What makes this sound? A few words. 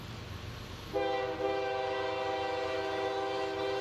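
train horn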